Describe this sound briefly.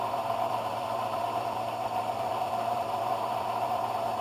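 Small Unimat 3 hobby lathe running steadily, its motor and drive giving a constant whine and hum while turning down a cast-iron bar.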